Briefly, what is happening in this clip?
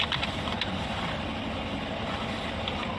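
Steady cabin noise of a parked patrol car idling.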